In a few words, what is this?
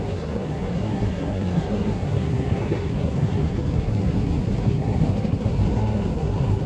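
car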